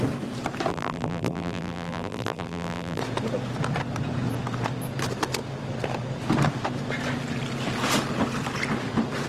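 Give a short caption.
Plastic trays knocking and clattering on a stainless steel worktable as raw crabs are handled and tipped into a plastic tub, over a steady low machine hum.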